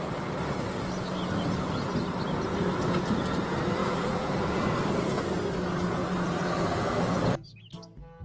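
Concrete mixer truck's diesel engine running as the truck drives along a street, a steady low hum under even road noise. It cuts off suddenly about seven and a half seconds in.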